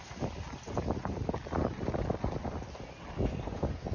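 Irregular soft knocks and a low rumble of footsteps and handling noise as a handheld phone is carried toward a parked vehicle.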